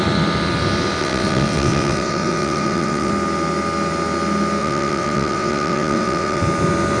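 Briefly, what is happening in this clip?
Small 12-volt DC motor spinning a propeller inside a plastic bucket air cooler, a steady whirring hum with a whine.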